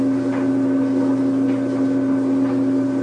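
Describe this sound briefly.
Washing machine on its spin cycle: a steady, unchanging hum with a strong low tone and a few faint clicks.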